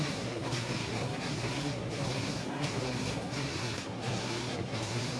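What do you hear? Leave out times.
Automatic tunnel car wash heard from inside the car.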